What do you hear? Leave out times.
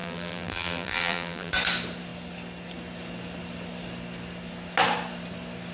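Metal spoon clinking against a baking pan while spreading shredded chicken filling.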